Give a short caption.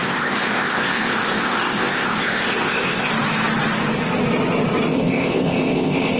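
Lionel O-gauge passenger cars rolling past at high speed on three-rail track, giving a steady rushing wheel-and-rail noise.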